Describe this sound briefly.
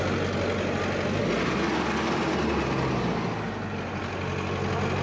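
A tractor's diesel engine idling steadily, a low hum.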